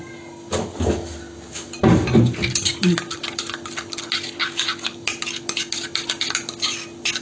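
Metal fork whisking a spice-and-oil marinade in a ceramic bowl: rapid clinks and scrapes against the bowl from about two and a half seconds in, after two louder knocks.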